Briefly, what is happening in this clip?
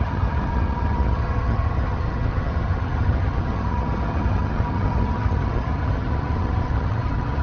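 Universal U650 tractor's diesel engine running steadily.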